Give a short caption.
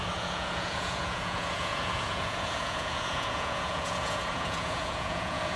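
Small 1955-built diesel shunting locomotive running as it hauls tank wagons past.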